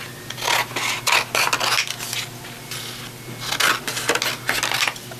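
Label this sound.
scissors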